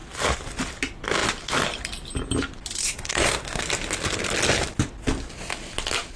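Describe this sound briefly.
Mail packaging torn open and crinkled by hand: a padded envelope and plastic mailer bags, in irregular rustling and tearing bursts.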